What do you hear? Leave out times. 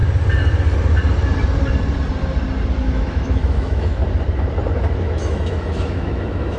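Amtrak California Zephyr passenger train passing at speed.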